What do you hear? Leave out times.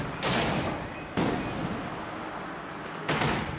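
Scooter and skateboard wheels rolling over skatepark concrete and ramps, with about six sharp thuds and slams spaced through it from landings and decks hitting the ground.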